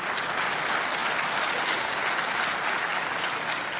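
Audience applauding: a dense, steady clatter of many hands clapping that eases slightly near the end.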